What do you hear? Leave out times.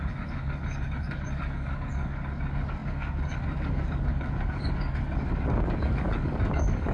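Bulldozer's heavy diesel engine running steadily under load.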